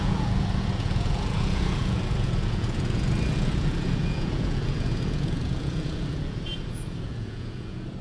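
Road traffic of motorcycles, scooters and a car driving over the level crossing, small engines running steadily and fading out over the last few seconds.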